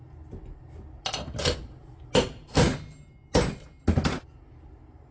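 A brass hammer taps a bushing driver about six times over roughly three seconds, in sharp metallic strikes. It is driving the new pump bushing of a 4L60E transmission pump in a little below flush.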